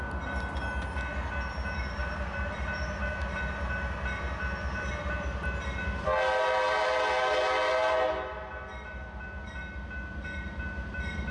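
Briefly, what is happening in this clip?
GE AC44CW diesel-electric locomotive blowing its air horn in the grade-crossing pattern: two long blasts, a short one.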